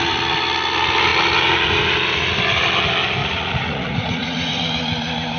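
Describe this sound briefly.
Engine and pusher propeller of a motorised hang glider (microlight trike) droning in flight, fading steadily as the craft flies away.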